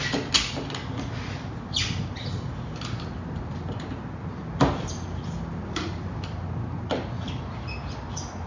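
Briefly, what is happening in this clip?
Razor blade cutting along the old rubber weather seal of a Toyota Land Cruiser 80-series tailgate glass while the seal is pulled back: faint, irregular short scrapes and clicks.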